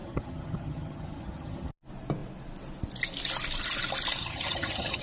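A few soft taps of a spoon stirring soup mixture in a steel bowl, then, after a brief dropout, creamy mushroom soup bubbling at a boil in a pot, a steady fizzing hiss that sets in a little past halfway.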